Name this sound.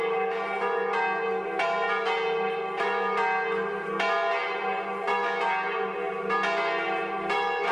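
church bell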